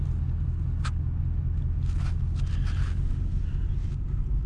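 A steady low rumble with a few faint clicks and crunches over it, one sharper click about a second in.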